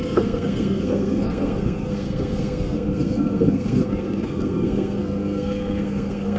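Outboard motor idling steadily, with wind buffeting the microphone.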